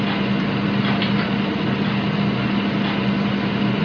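Steady low hum with a faint even hiss: the background noise of the recording, with no speech over it.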